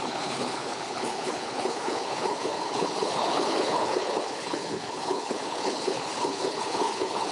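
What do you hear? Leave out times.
Container freight train hauled by a Renfe class 269 electric locomotive passing close by at speed. The long string of container wagons goes by with a steady rush and continuous clatter of wheels over the rails.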